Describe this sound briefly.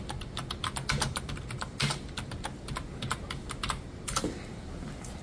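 Typing on a computer keyboard: irregular key clicks with short pauses and a few louder taps.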